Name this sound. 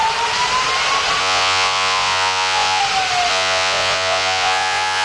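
gas fire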